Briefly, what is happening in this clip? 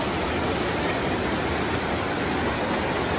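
Trevi Fountain's water cascades rushing steadily into the pool.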